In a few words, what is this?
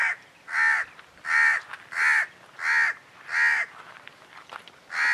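crow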